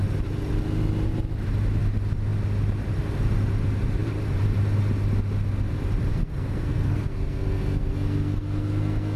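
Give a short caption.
Suzuki GS1100E's air-cooled inline four-cylinder engine running steadily as the motorcycle cruises, heard from on board.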